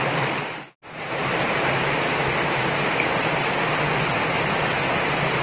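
Shallow water rushing in a steady stream across a concrete spillway floor, dipping briefly to silence about half a second in.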